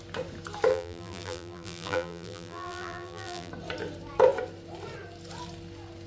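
Wooden spoon scraping rice out of a metal pan into a pot of boiling water, knocking against the pan's rim several times, loudest about four seconds in, over a steady low hum.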